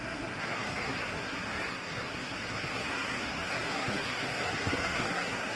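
Shallow seawater washing over rocks at the shoreline, a steady even rush of water.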